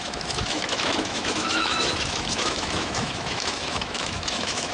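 Irregular crunching steps on gravel track ballast over steady outdoor background noise.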